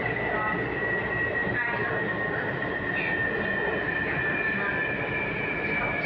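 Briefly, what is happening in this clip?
Taipei Metro Circular Line train running at speed, heard from inside the car: a steady high electric motor whine over wheel and track rumble.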